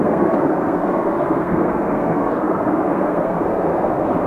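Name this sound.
steam locomotive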